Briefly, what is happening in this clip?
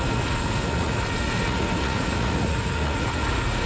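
HobbyZone AeroScout RC plane's electric motor and propeller whining in flight.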